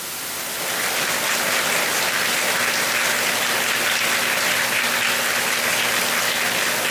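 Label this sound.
applause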